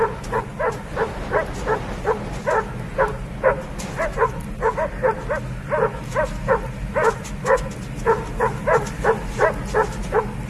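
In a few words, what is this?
dog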